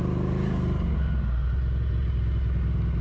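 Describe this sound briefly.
Ducati Scrambler Desert Sled's 803 cc air-cooled L-twin engine running while riding.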